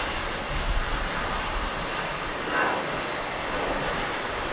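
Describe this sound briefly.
Airbus A320 jet engines at takeoff thrust: a steady, loud roar with a thin high whine running through it, as the airliner rolls down the runway, lifts off and climbs away.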